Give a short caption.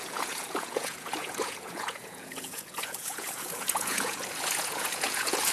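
Dogs wading and splashing in shallow lake water.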